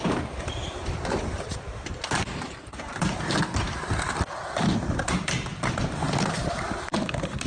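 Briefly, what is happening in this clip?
Skateboard wheels rolling over concrete with a steady rumble. Many sharp clacks and knocks come at irregular intervals as the board hits the ground and ramp.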